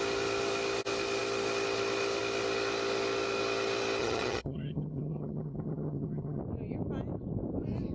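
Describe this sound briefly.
Air compressor running steadily, with compressed air hissing through a coiled hose into a large inflatable pool float as it fills.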